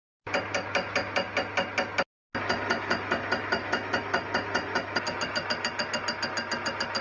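Fly cutter on a Myford Super 7B lathe's faceplate taking an interrupted facing cut on mild-steel angle iron: a light, regular tick each time the single tool hits the work, about five a second, over the lathe's steady motor hum.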